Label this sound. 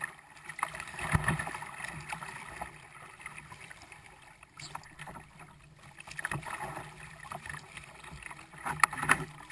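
kayak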